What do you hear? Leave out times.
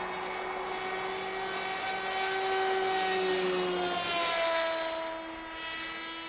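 Sky Hunter RC plane's electric motor and pusher propeller flying past.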